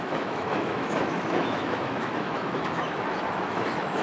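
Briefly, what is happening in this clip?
Empty steel coal hopper cars rolling past, a steady rumble and clatter of wheels on the rails with a few sharp clanks.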